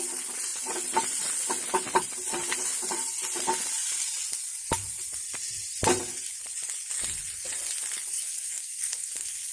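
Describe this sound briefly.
Onion pieces sizzling in oil in a steel pot, a steady hiss.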